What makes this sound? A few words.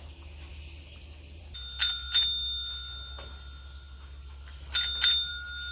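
bell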